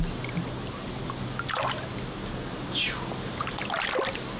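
Small hooked fish splashing at the water's surface as it is drawn in and landed by hand: a few short splashes, with a quick cluster near the end.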